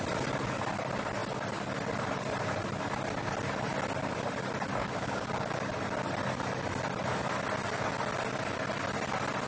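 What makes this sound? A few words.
lottery machine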